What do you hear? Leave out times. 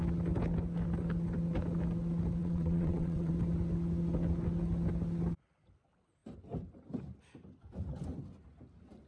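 Jon boat's outboard motor running at a steady throttle as the boat moves upriver, a loud even hum with wind on the microphone.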